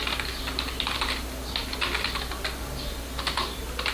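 Typing on a computer keyboard: an irregular run of key presses as a line of text is typed.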